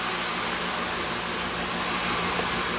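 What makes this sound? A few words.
sizzling pan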